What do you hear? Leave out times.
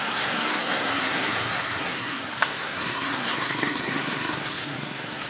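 Street background noise: a steady hum of traffic with vehicle engines running, and a few faint clicks scattered through it.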